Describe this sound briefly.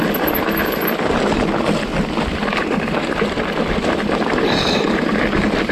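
Electric mountain bike tyres rolling over a rough, stony track, a steady crackling rattle with wind rumbling on the microphone.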